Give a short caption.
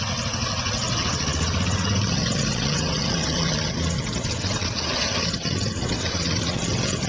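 Lifted golf cart's small petrol engine running as the cart drives over rough ground.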